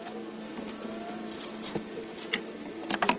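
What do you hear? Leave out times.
Garden shovel scooping damp peat-and-perlite potting mix and dumping it into plastic nursery trays: irregular scrapes of the blade through the soil and knocks of the plastic trays, over a steady low hum.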